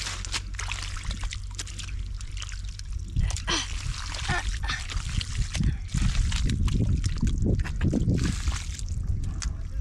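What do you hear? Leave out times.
Shallow water splashing and sloshing in irregular bursts as people wade and grope through it, catching fish by hand.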